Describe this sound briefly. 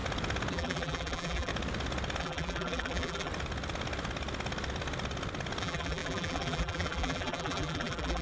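Legal Eagle XL ultralight's small radial engine and propeller running steadily in cruising flight, with wind rushing past the open airframe.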